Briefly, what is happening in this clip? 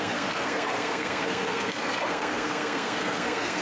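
Strips of fish cake stir-fried with onion and carrot in a large nonstick pan: a steady sizzle with the repeated scrape and rustle of a spatula tossing the strips, over a steady low hum.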